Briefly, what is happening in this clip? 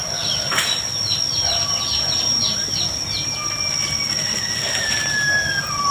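Outdoor bird and insect chorus: a steady high-pitched insect whine under a rapid run of short falling chirps.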